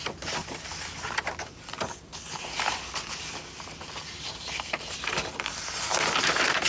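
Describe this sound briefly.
Paper pages of a handmade junk journal being turned and handled: soft, scattered rustles and crackles of stiff paper.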